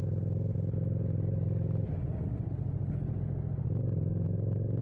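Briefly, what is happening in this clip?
Parallel-twin motorcycle engine running at a steady pitch while riding, heard raw without wind noise.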